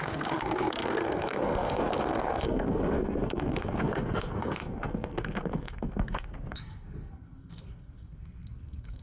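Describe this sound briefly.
A crowd of marbles rolling down a track in a dense, loud rattle.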